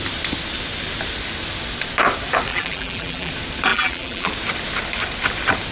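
Garlic and sliced chilli sizzling in olive oil in a frying pan: a steady frying hiss, with a few short sharp clicks over it.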